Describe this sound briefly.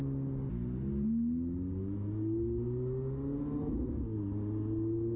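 Ferrari F430 Spyder's naturally aspirated V8 on a catless aftermarket exhaust, heard from the open-top cabin while driving.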